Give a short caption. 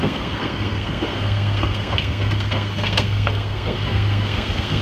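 Ultim racing trimaran under sail: a steady low hum with the rush of wind and water, and scattered clicks and knocks from crew working a winch grinder pedestal on deck.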